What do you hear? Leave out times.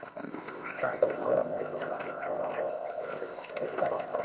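Scuba diver breathing through a regulator.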